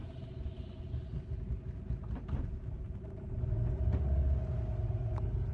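Small river boat's outboard motor running steadily, a low rumble with a constant hum that grows louder about halfway through. A few light knocks from the phone being handled.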